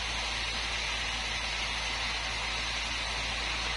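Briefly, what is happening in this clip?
Band sawmill blade running steadily through a large log of old mahogany, a constant high cutting whine over the low hum of the machine.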